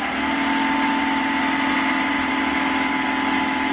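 Supercharger air blower of a fish-pond aerator, driven by a three-phase electric motor on an inverter set to 20 Hz. It finishes spinning up with a rising whine that levels off about half a second in, then runs steadily with a steady whine.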